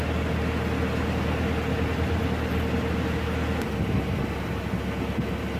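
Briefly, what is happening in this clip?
Narrowboat diesel engine running steadily under way.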